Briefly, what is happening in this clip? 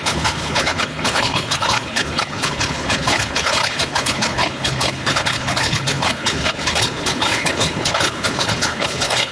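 English Electric 16CSVT V16 diesel of a BR Class 50 locomotive idling steadily just after a cold start, a rapid, even throbbing beat.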